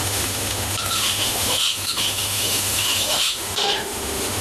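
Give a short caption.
Chicken fried rice frying in a hot wok: a steady sizzle, with a steel ladle scraping and clinking against the wok again and again as the rice is stirred and tossed.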